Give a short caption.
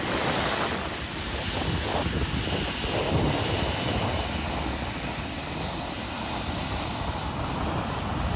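Jet engines of a Boeing 787 Dreamliner taxiing at low thrust: a steady rushing hum with a faint high whine, and a few louder low surges along the way.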